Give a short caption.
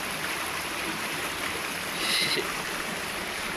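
Shallow rocky mountain stream rushing steadily over boulders.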